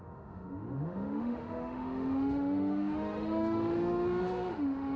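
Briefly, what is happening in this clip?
Porsche 911 (991) Carrera 4's flat-six engine accelerating, heard from inside the cabin.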